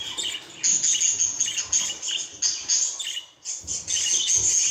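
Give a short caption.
Budgerigars chirping and warbling in rapid, continuous chatter, with a few short pauses.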